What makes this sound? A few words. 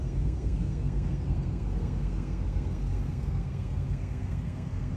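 car engine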